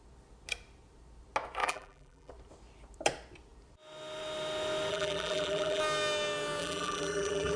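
A few light clicks of the lift key as the router bit is raised, then, about halfway, the table-mounted router runs with a steady whine while its large 45-degree bit bevels the long edge of a board. The pitch dips slightly as the bit takes the cut.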